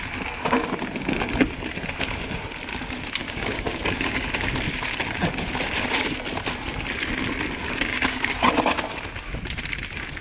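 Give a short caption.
Mountain bike being ridden over a dirt trail: steady tyre and rattling noise with frequent sharp knocks as the bike goes over bumps and roots.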